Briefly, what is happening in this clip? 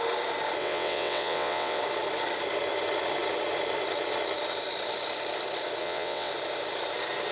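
Homemade belt-driven wood lathe running while a hand-held turning tool cuts the spinning wooden blank: a steady scraping hiss of the cut over the motor's hum.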